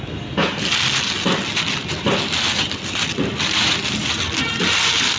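Thin plastic carrier bag crinkling and rustling as a hand pushes garbage down into it, starting about half a second in and swelling and fading several times.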